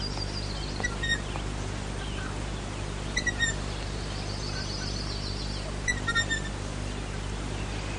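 Birds chirping: a high trill, and short high chirps in little groups of two or three about every two and a half seconds, over a steady low hum.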